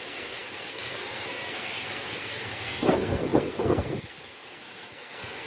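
Wind blowing through leafy trees, a steady rush of noise, with a stronger gust buffeting the microphone for about a second around two and a half seconds in.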